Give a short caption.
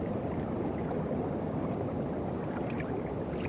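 Steady low rushing water noise, an underwater ambience with no distinct events in it.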